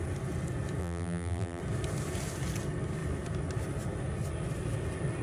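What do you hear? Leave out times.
Steady low rumble of an outdoor crawfish boiler's gas burners heating a pot of seasoned water.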